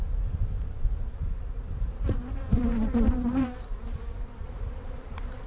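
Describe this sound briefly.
Honey bee colony buzzing steadily from an opened hive.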